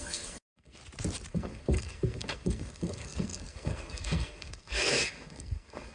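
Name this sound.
footsteps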